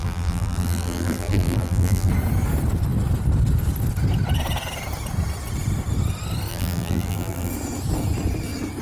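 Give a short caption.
Traxxas E-Revo 2.0 RC monster truck's brushless electric motor and drivetrain whining, the pitch rising and falling again and again as the throttle is worked. A steady low rumble runs underneath.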